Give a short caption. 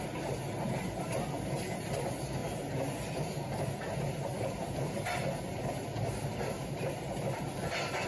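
Treadmill motor and belt running steadily under walking footsteps, giving a continuous low rumble with a pulsing beat.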